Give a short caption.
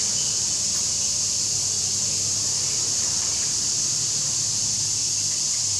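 Steady, high-pitched chorus of insects buzzing.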